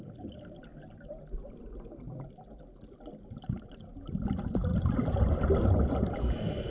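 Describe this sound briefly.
Scuba diver breathing underwater through a regulator: three slow breaths, each a long rumble of exhaled bubbles ending in a short hiss.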